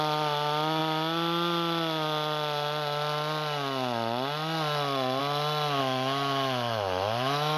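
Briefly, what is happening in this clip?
Stihl 026 two-stroke chainsaw with a modified, opened-up muffler, idling.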